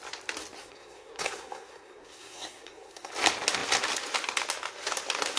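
Brown paper parcel wrapping being handled and torn open, with faint scattered crackles at first, then loud, dense crinkling and rustling from about three seconds in.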